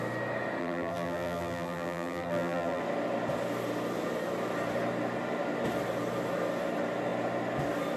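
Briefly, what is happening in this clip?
Carpet-cleaning extraction machine running steadily with a hum, its vacuum pulling solution back up through the wand and hose as the wand is drawn across the carpet.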